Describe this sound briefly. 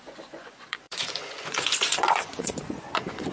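Rustling and clattering of FPV flying gear and plastic bags being handled and packed.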